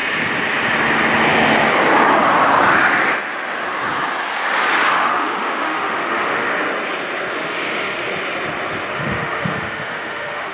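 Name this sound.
train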